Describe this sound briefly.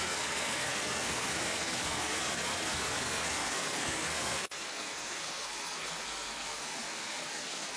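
Running water of a shallow mountain stream running low after a drought, a steady rushing noise that jumps up or down in level at several sudden cuts.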